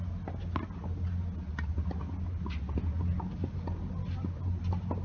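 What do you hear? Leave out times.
Outdoor ambience at tennis courts: a steady low rumble with many scattered, irregular faint clicks and ticks.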